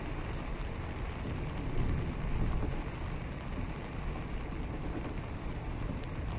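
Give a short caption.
A bus driving on a wet road in heavy rain, heard from inside: a steady mix of engine, tyre and rain noise.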